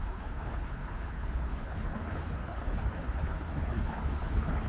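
Steady city street ambience: a low, even rumble of road traffic.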